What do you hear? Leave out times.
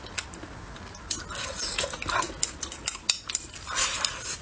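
Close-miked eating of soft braised pork belly: chewing and lip smacking, with many sharp clicks of chopsticks against the bowl and a few longer hissy stretches of mouth noise.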